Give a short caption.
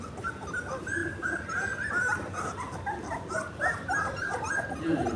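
A litter of very young puppies whimpering faintly: many short, high squeaks and whines, overlapping and repeating throughout.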